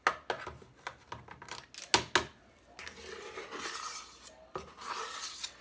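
A spoon scraping batter around a stainless steel mixing bowl, with several sharp clinks against the bowl's side, the loudest a pair about two seconds in.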